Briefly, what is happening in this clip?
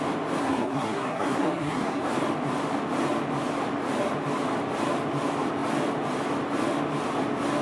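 Focus Alpha-Jet A2 UV flatbed printer printing a mug on its rotary jig.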